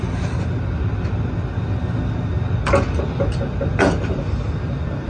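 Two sharp clicks about a second apart, a little past halfway, while the old rubber grip is cut off a golf club shaft with a hook blade. A steady low rumble runs underneath.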